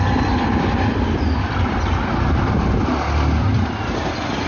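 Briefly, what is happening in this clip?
Street traffic: several motor vehicles pass one after another, their engine rumble swelling and fading.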